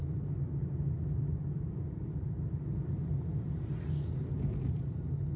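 Steady low rumble of a car's engine and tyres on the road, heard from inside the cabin while driving at an even speed.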